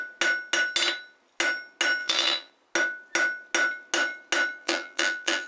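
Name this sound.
hammer on anvil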